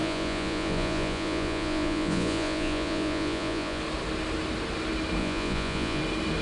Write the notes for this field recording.
At a small local beer brewery. First: The general atmosphere with sounds of the machines and water pumps. you can find more informations about the location here: Thanks to Thomas the brew master for his kind support. Heinerscheid, Cornelyshaff, Brauerei, In einer kleinen regionalen Brauerei. Zunächst: die allgemeine Atmosphäre mit Geräuschen von den Maschinen und Wasserpumpen. Dank an den Braumeister Thomas für seine freundliche Unterstützung. Heinerscheid, Cornelyshaff, brasserie, Une petite brasserie locale. En premier : L’atmosphère générale avec des bruits de machines et des pompes à eau. Des informations supplémentaires sur ce lieu sont disponibles ici : Nos remerciements au maître brasseur Thomas pour son aimable soutien.